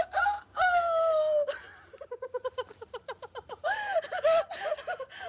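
A woman's voice mimicking a rooster's crow: a short high call, then a long drawn-out call that falls in pitch. It is followed by quick, rapid laughter and more high wavering vocal sounds.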